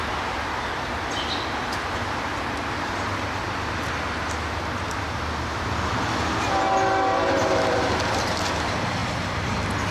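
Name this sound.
freight train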